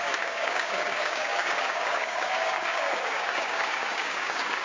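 Steady applause from a hall crowd, the choir on stage clapping along.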